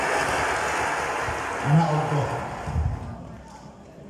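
Crowd applauding, a dense clatter of clapping that fades away over the last second or so, with a man's voice calling out briefly near the middle.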